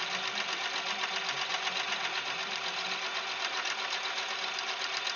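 Electric sewing machine running steadily at speed, stitching a seam, with a fast, even stitch rhythm.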